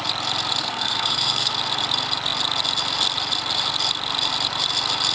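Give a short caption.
Motorcycle engine running steadily, heard from the rider's seat.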